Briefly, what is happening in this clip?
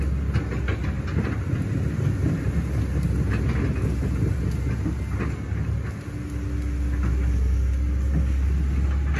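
Hitachi Zaxis 110 excavator's diesel engine running steadily as a low drone.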